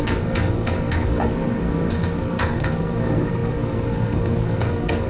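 Typing on a computer keyboard: irregular key clicks in loose clusters, over a steady low electrical hum.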